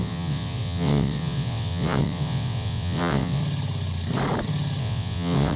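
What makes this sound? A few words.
truck engine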